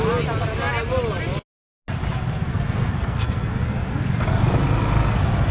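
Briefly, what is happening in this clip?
Several motor scooters running slowly in a steady low drone as they creep through a crowded open-air market lane, with a constant murmur of shoppers' voices and now and then a louder call.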